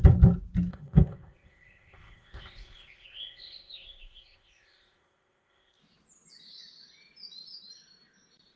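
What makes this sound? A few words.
songbird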